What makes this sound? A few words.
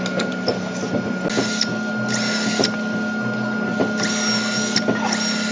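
power tool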